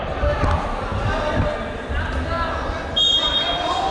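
Wrestling referee's whistle blown once near the end, a short, steady, shrill blast, over voices in a large gym; a single thump comes about half a second in.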